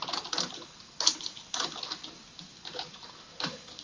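Computer keyboard typing: a run of irregular keystroke clicks, some stronger than others.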